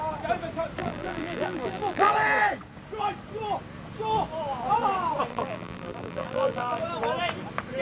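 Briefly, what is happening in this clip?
Men's voices shouting and calling out over one another during rough play.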